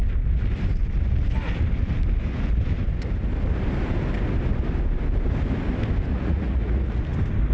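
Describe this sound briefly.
Strong wind buffeting the microphone: a loud, steady low rumble with no breaks.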